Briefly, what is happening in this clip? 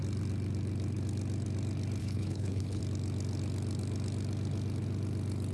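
Spitfire's Rolls-Royce Merlin V12 aero engine running, a loud, low, pulsing drone.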